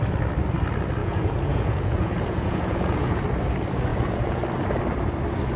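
Several helicopters flying over in formation, a steady low rotor drone.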